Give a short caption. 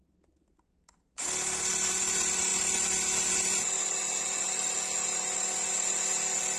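Handheld electric air pump switched on after a few faint handling clicks.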